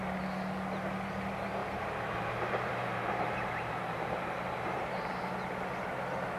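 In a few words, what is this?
diesel train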